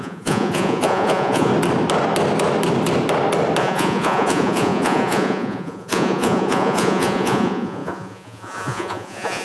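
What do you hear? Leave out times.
Steel body hammer striking a sheet-steel patch panel in rapid, even light blows, working a bowl shape into it to match the rear window frame contour.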